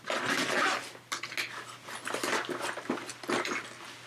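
Rummaging in a soft tackle bag's main compartment: rustling, with a few light clicks and knocks of plastic tackle boxes as one is pulled out.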